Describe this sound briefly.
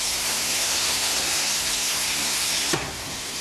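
Steady, loud hiss of pressurised gas at an air spring vulcanizing press.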